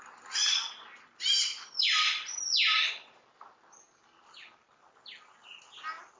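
Baby macaque giving high-pitched calls, about one a second, the two loudest around two and two and a half seconds in, each falling in pitch, followed by fainter short squeaks.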